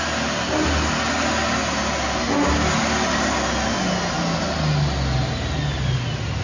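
Supercharged 5.0-litre V8 of a 2008 Lexus IS F running on a chassis dyno. The revs swell a few times, then the engine note falls in pitch near the end as it winds down, with a faint high whine falling along with it.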